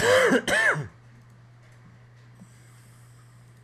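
A man coughing twice in quick succession within the first second, then only a faint steady low hum.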